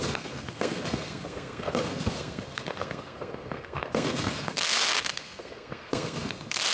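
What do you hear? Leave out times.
A 238-shot compound fireworks cake firing.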